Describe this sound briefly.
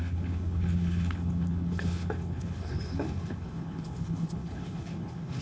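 Loose potting soil and clods tipped from a container into a plastic flower pot.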